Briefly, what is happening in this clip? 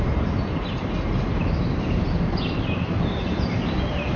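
Steady low rumble of street ambience.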